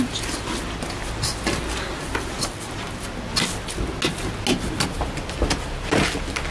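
Bread dough being kneaded and patted by hand in an aluminium basin. There are a few separate sharp slaps and taps in the second half, the strongest about five and a half seconds in.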